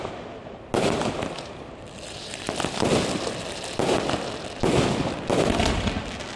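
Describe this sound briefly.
Aerial fireworks bursting.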